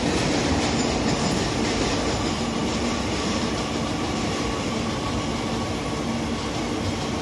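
JR Kyushu 813 series electric train pulling slowly into the platform, its running noise easing as it slows toward a stop, over a steady low hum.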